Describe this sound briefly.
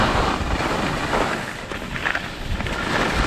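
Wind rushing over a skier's action-camera microphone during a downhill run, with skis scraping over the snow.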